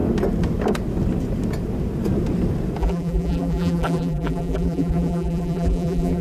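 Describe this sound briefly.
JNR 583-series sleeper train running, heard from a berth above a motor car's bogie.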